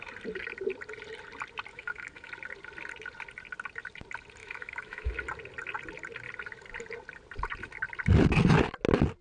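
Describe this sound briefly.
Water heard from an underwater action camera: a muffled, steady churning of water and bubbles from swimmers kicking and stroking just overhead.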